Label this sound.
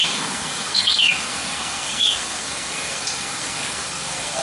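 bird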